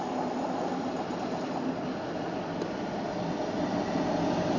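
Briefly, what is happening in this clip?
British Rail Class 60 diesel-electric locomotive passing close by at the head of a freight train, its eight-cylinder Mirrlees diesel engine running.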